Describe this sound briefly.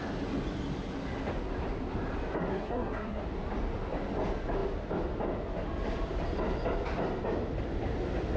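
New York City Subway 6 local train pulling into the station: a loud rumble with a rapid clatter of wheels over the rail joints.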